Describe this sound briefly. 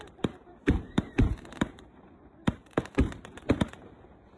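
Fireworks going off: a rapid, irregular string of sharp bangs and cracks from aerial bursts.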